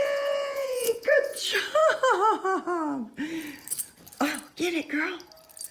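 A person giggling and squealing with high-pitched laughter: a drawn-out squeal of about a second, then a run of quick falling giggles and a few shorter bursts.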